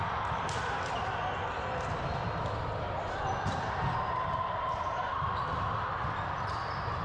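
Ball game in a gym: a ball being hit or bounced several times, short high squeaks and distant players' voices, all echoing in the hall over steady room noise.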